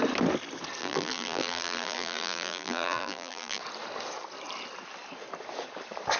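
Water trickling and dripping, with a few sharp clicks and knocks scattered through it.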